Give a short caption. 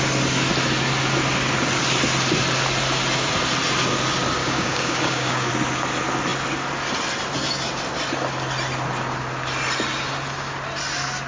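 Diesel engine of a Tata tractor-trailer truck running steadily under load as it drives through a shallow river, over a constant rush of water.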